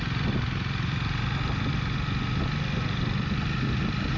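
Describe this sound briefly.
Motorbike engine running at a steady pace while riding a dirt road, with wind and road noise on the microphone.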